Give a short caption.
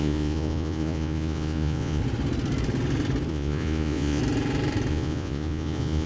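Motorcycle engine idling steadily, with only slight changes in pitch, amid slow-moving traffic, with voices around it.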